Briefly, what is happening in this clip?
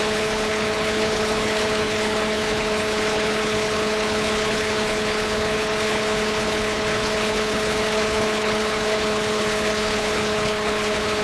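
RCTimer 5010 630KV brushless motor and propeller of a delta-wing RC plane in flight, a steady whine under a constant hiss.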